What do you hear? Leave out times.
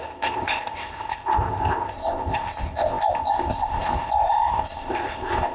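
German Shepherd mix puppy whining in play.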